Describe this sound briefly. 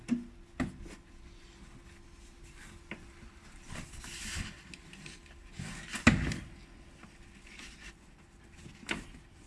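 Scattered rustling, rubbing and light clicks of hands working a rubber seal and plastic cowl trim while fitting a clip.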